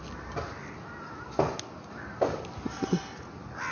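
A bird calling: two short calls about a second and a half and two and a half seconds in, with a few fainter ones just after.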